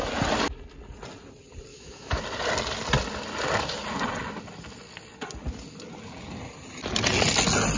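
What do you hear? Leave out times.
Mountain bikes riding a dirt trail: tyres rolling and skidding on dirt, with the bikes rattling.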